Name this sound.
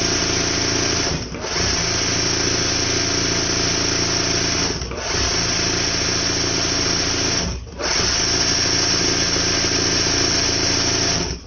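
sewing machine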